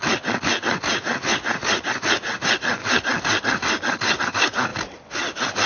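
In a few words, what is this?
hand saw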